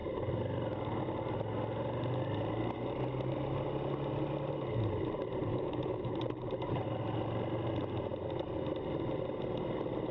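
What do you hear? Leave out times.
Suzuki adventure motorcycle's engine running under way on a gravel road.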